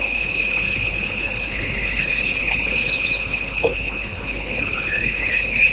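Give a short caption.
A cricket's faint, steady high trill, unbroken throughout.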